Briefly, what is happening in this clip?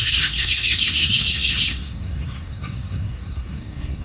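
Tropical secondary-forest ambience: a steady high-pitched insect drone with a few faint bird chirps.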